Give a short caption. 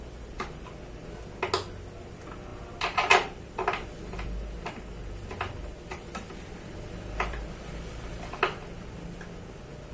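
Scattered light clicks and taps of metal and plastic, irregularly spaced.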